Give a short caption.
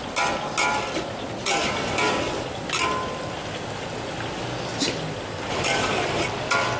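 Stir-frying in a wok: a metal spatula clanks and scrapes against the pan over a steady sizzle of frying food.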